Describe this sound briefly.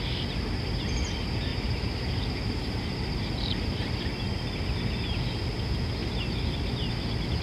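Bush ambience: a steady high-pitched insect drone.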